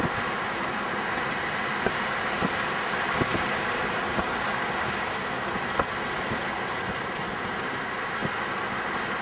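Steady road and engine noise of a moving car, heard from inside the car, with a few light knocks.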